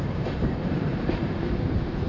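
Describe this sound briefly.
Passenger express train running along the line, a steady rumble of wheels and coaches with a rushing noise of air.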